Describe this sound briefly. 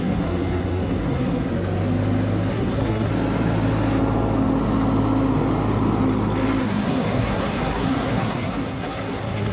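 1984 Case 480LL tractor-loader's four-cylinder diesel engine running steadily as the machine drives about.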